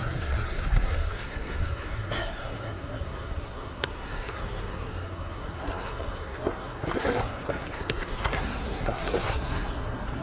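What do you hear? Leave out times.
A hooked fish being reeled in to the bank: water splashing and gurgling, with scattered small clicks and knocks from the rod and reel, over a steady low rumble.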